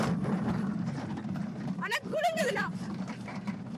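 Small roller coaster cars running along their track with a steady low rumble. About two seconds in, a rider gives a short high-pitched squeal that rises and falls.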